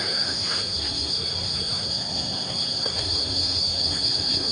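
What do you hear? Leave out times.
Steady high-pitched chorus of insects, a continuous trilling that runs without a break.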